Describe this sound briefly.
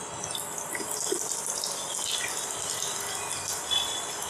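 Breadcrumb-coated potato balls deep-frying in hot oil: a sizzle with a busy scatter of sharp crackles.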